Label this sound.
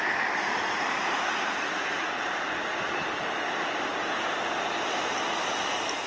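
jet engine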